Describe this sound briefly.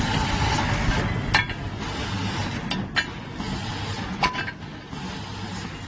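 Automatic packing machine with vibratory bowl feeders running.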